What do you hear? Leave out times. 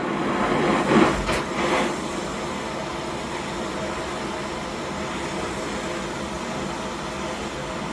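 Hand hammer striking red-hot steel on an anvil.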